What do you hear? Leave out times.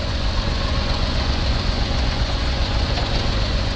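Jeep engine idling steadily at operating temperature. This engine has a lifter tick, which the owner is setting out to measure.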